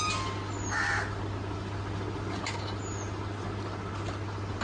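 A crow cawing twice, once right at the start with a falling call and again, harsher, about a second in. Under it a low steady hum, and a few sharp small clicks from the metal terminal and clip being handled.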